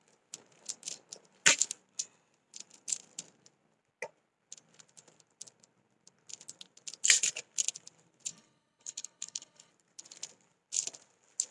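A boxed tripod being unpacked by hand: irregular clicks, rattles and crinkles of its packaging being pulled and opened, with the loudest clusters about one and a half seconds in and again near the middle.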